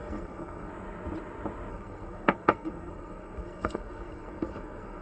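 Kitchen knife cutting green onion on a wooden cutting board: a few sharp knocks, the two loudest close together about two and a half seconds in, with fainter taps around them.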